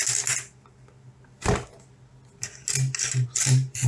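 Brown wrapping paper crinkling as it is pulled open, a single thud about one and a half seconds in, then a quick run of light clicks as small plastic box cutters are set down and pushed about on a bamboo cutting board.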